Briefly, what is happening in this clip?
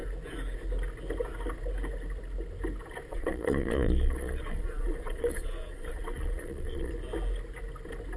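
Outboard motor of a small inflatable powerboat running steadily at low speed, a constant low hum with a steady mid-pitched tone.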